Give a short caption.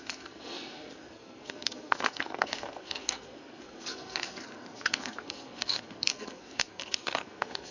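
Irregular light clicks and taps of a small potentiometer, a pointed hand tool and a circuit board being handled on a workbench.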